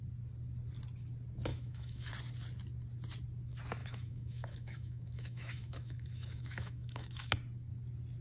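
Handling noise of a T-shirt and its paper price tag: scattered rustling and crinkling with short clicks, and one sharp click about seven and a half seconds in, over a steady low hum.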